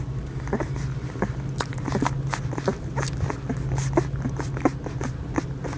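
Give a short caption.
Newborn Siberian Husky puppies suckling at their mother's teats.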